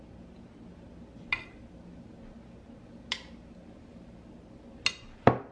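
A spoon clinking against glass cookware while sauce is spread over a meatloaf: four short, sharp clinks, two of them close together near the end, the last one duller and louder.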